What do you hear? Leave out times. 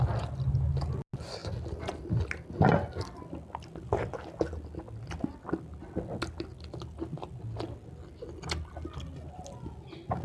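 Close-miked eating by hand: fingers mixing rice and curry on a plate, and chewing with wet mouth sounds.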